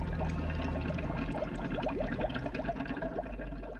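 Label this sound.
water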